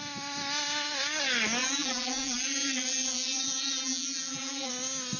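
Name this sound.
RC car engine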